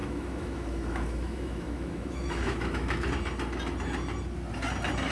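Komatsu PC78US excavator's diesel engine idling with a steady low hum, with a rapid clattering rattle over it from about two and a half seconds in.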